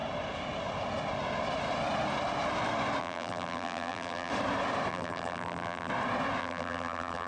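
Diesel truck engine and tyre noise as a Volvo FH lorry drives up and passes close by, growing louder over the first few seconds. Near the end, after a cut, an older Mercedes-Benz cab-over truck with a trailer approaches with its diesel engine running.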